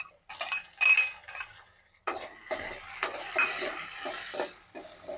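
A metal spoon taps and scrapes chopped tomato out of a steel bowl into a kadai, with a sharp clink about a second in. Then the tomato sizzles in the hot oil with the fried onions for about two and a half seconds while the spoon stirs and scrapes the pan.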